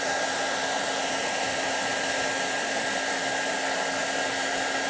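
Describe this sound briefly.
Handheld hair dryer running steadily at full blast on its coldest setting: an even rush of air with a thin steady high whine and a low hum underneath.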